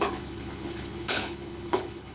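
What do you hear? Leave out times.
White plastic spatula stirring a coconut-milk chicken curry in a stainless steel pot: about a dozen scattered taps and scrapes against the pot. Under them runs a steady faint hiss of the gravy simmering.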